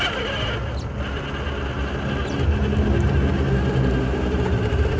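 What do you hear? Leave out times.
1/10-scale electric RC rock crawler's motor and gears whining unevenly as it crawls up a rock onto a concrete ledge, over a steady low rumble.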